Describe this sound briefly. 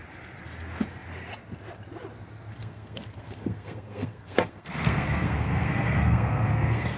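Light handling and rubbing sounds with a few small clicks as a car's door panel is wiped down.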